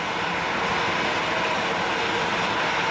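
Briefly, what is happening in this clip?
Boeing 737-800's CFM56-7B jet engines running at taxi idle, a steady hum with a whine.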